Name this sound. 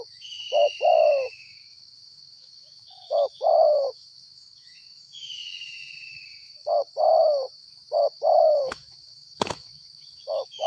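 dove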